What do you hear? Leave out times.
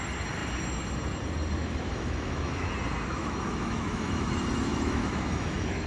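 Busy city road traffic.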